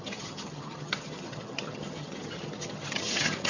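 Pomeranian puppies' paws scrabbling and pattering over a newspaper-lined floor, with scattered light scratches and a louder rustle of paper about three seconds in.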